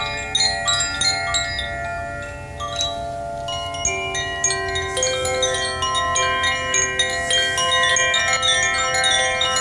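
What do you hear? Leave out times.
Chimes played by hand, with many bright metallic notes struck in quick succession and ringing over one another.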